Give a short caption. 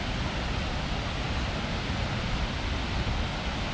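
Skógafoss waterfall, water plunging about 60 m into its pool, heard as a steady, even rushing noise with a deep rumble underneath.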